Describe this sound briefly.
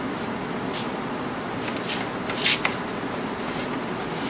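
Handling noise from a wooden table being turned over by hand and set on its legs: a few brief, soft rustles over a steady background hum, with no distinct knock.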